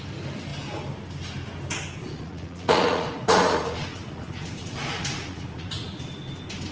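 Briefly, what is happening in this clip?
Commercial kitchen background.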